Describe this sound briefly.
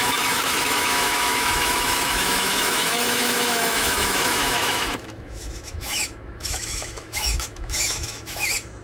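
Electric motor and drivetrain of a 1/6-scale FMS Jimny RC crawler whirring with its wheels spinning in the air.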